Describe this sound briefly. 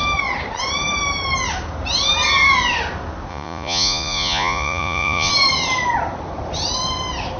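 Three-and-a-half-week-old kittens mewing again and again.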